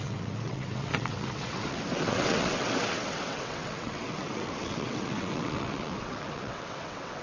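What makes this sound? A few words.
surf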